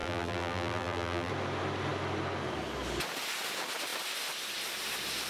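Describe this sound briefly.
Truck-mounted borewell drilling rig running steadily: a constant engine note under a loud rushing hiss.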